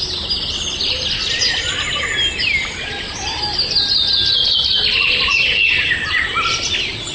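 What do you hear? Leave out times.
Birds singing.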